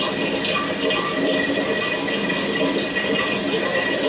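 Aquarium water trickling and lapping steadily as hands in the tank shift a driftwood root.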